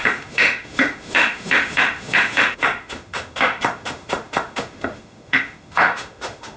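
Kitchen knife julienning a carrot on a wooden cutting board: a run of sharp knocks of the blade against the board. They come about three a second at first and quicken to about five or six a second from about two and a half seconds in.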